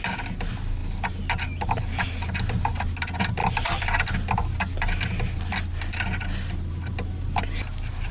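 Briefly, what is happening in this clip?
Irregular small metallic clicks, ticks and clinks of hand assembly on an Atlas 10-inch lathe's cross-slide and cross-feed screw, as parts and hand tools are handled and set against the metal.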